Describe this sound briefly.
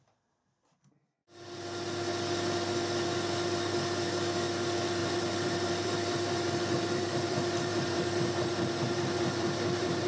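A few metal clicks and knocks as a lathe's four-jaw chuck is adjusted with its key.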